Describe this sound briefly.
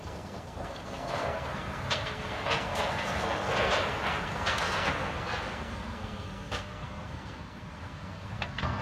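Caterpillar hydraulic excavator running at a demolition site, with irregular metallic clanks and crashes as its grapple handles and drops scrap sheet metal into a steel roll-off container.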